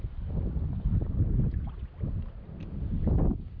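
Wind buffeting the microphone over the sloshing of hands groping in a shallow rock pool, with a louder burst of splashing near the end.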